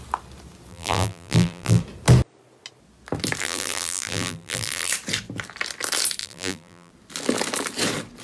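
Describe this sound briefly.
Hands kneading and squeezing slime, making sticky clicks and pops in rapid bursts.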